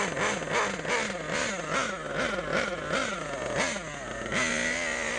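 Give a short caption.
Kyosho KE21 nitro engine in an MP9 buggy, fitted with a new exhaust.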